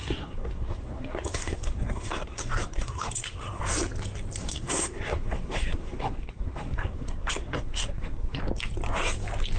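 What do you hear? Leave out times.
Close-miked eating of braised meat on the bone.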